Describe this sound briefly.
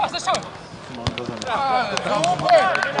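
Footballers' voices calling out across an outdoor pitch, with a few sharp knocks of a football being kicked.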